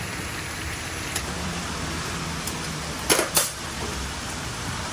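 Steady low rumble of background noise at a food stall, with two sharp clinks of metal utensils against bowls about three and a half seconds in, as portions are served.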